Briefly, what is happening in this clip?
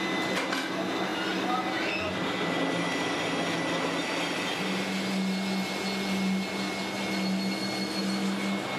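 Steady din of foundry machinery.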